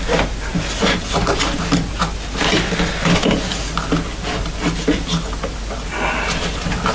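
Handling noise from the plastic housing and belt parts of an electric lawn mower being fitted together by hand: scattered light clicks and knocks, with some rubbing near the end, over a faint steady low hum.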